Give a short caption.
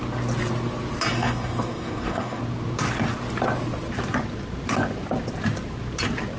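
White plastic spatula tossing sliced mushrooms, red onion and cucumber in a stainless steel bowl, with irregular clicks and knocks of the spatula against the metal.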